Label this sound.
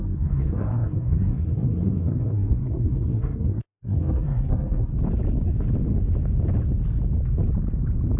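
wind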